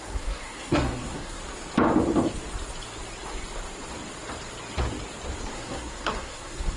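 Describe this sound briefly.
Hollow wooden knocks and bumps as plank wall panels are handled and set against the wooden frame of a wooden house. The knocks are irregular.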